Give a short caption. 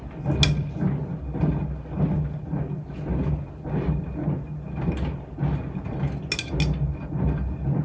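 Siemens front-loading washing machine mid-wash: the drum turning and tumbling wet laundry through soapy water over a steady motor hum.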